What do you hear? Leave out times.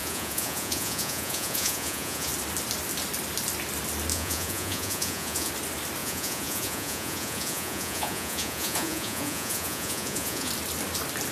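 Steady rain patter with many small scattered drop ticks.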